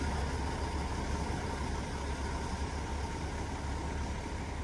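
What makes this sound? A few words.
diesel engine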